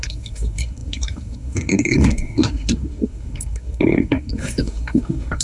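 Plastic pry card working under a glued smartphone battery: irregular crackling clicks and scrapes as the adhesive gives way, with one louder knock about one and a half seconds in.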